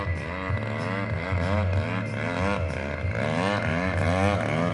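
Desert Aircraft DA-120 twin-cylinder two-stroke gas engine of a large RC aerobatic plane running at high power, its pitch wavering up and down about three times a second as the plane manoeuvres low and close.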